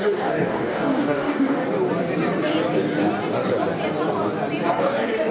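Many people talking at once: a steady hubbub of overlapping voices from a crowd packed into an office.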